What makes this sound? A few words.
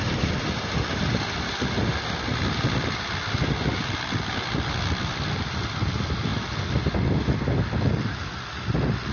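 tractor engine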